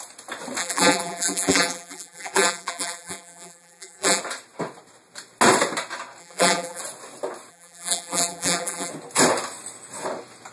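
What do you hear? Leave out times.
Wooden kitchen wall cabinets being smashed apart with a long-handled tool.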